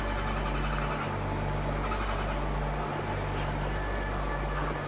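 Ambient film score of low sustained bass notes that shift to a new pitch every second or two, over a steady rushing hiss.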